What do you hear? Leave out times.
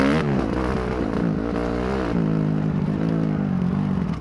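Motocross dirt bike engine, heard from the rider's helmet, revving hard and shifting through the gears so its pitch climbs and drops back again and again, with wind rush and a few knocks from the track.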